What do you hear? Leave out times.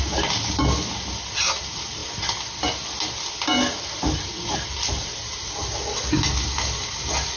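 A metal spoon stirring dry roasted semolina, grated coconut and powdered sugar in a stainless steel pan, with repeated scrapes and clinks against the pan over a steady hiss, and a couple of heavier knocks.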